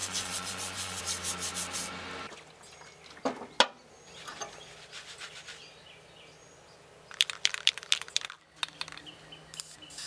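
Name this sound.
scrubbing brush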